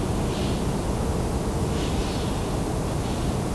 Berlin: Vermessungspunkt Maybachufer / Bürknerstraße - Klangvermessung Kreuzkölln ::: 03.11.2011 ::: 02:25